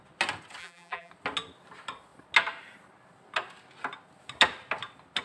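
Wooden rolling pin working a thin sheet of paratha dough on a rolling board, with a sharp wooden knock or clack every half second to a second as it is pushed back and forth.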